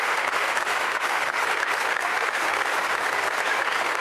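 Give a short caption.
A large crowd applauding, many hands clapping in one continuous, unbroken round of applause.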